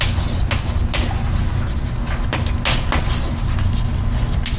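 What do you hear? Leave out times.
Chalk writing on a blackboard: faint, irregular taps and scratches of chalk strokes.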